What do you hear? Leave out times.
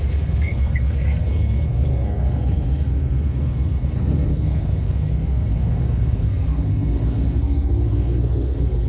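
A car engine running loud and steady at low revs.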